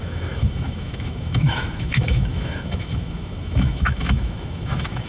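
Handling noises from a clip-on mirror dash camera being settled onto a car's rearview mirror: scattered light clicks and knocks, with one sharper click about two seconds in, over a low steady hum.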